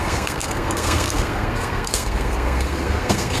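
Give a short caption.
Someone moving about and working in a soil bed: scattered small clicks and scuffs over a low rumble.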